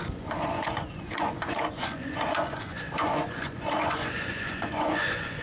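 The small engine of a 1950s Toro Sportlawn reel mower being turned over, with irregular clicks and grinding from inside, one or two a second. The owner puts the grinding down to a dry, rusty camshaft.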